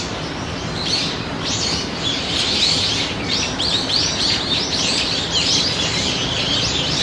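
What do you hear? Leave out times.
Many small birds chirping in a busy, overlapping chorus over steady low outdoor background noise.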